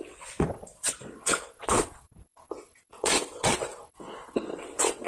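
A person chewing a mouthful of kebab sandwich: faint, irregular soft clicks and smacks of the mouth, a few at a time with short gaps between.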